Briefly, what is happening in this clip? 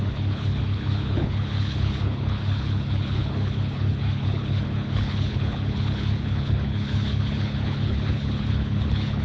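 A boat's engine running at a steady speed with a low, pulsing hum, under water washing and wind buffeting the microphone.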